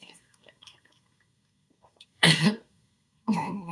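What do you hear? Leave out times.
A woman coughing and clearing her throat.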